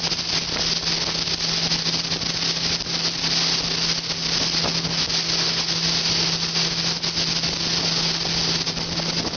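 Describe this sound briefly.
Tow boat's engine running steadily under way, with water rushing and wind buffeting the microphone.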